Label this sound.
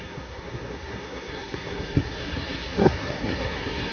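train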